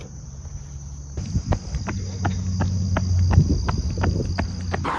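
Running footsteps on pavement, about three strides a second, starting about one and a half seconds in, over a steady high chirring of insects. A short click of the door latch near the start.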